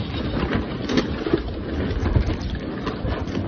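Guinea pig biting and chewing a slice of fresh tomato: a run of quick, irregular soft clicks.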